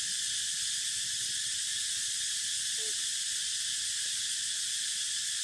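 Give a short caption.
A steady, high-pitched insect chorus droning without a break.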